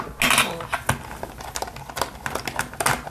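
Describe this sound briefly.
Small screwdriver clicking and scraping in the screws of a portable radio's case while the radio is handled: a run of irregular light clicks and taps.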